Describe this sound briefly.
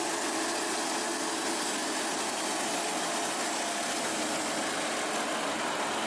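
Diesel engines of large tour coaches, a steady drone with a whining tone, growing steadily louder as the buses draw near.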